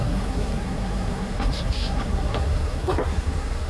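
A few light clicks over a low steady hum as a Suzuki Jimny's hood is unlatched and raised; the sharpest click comes about three seconds in.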